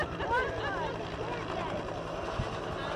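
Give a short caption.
Bell AH-1 Cobra helicopter flying low overhead, its rotor chopping steadily throughout.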